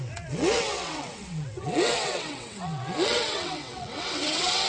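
Motorcycle engine revved in repeated throttle blips, each rising and falling in pitch, about one every second and a bit; near the end it settles into a steady held note.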